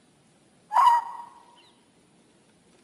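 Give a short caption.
Amazon parrot calling.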